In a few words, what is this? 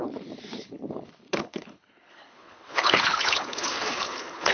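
rowing oars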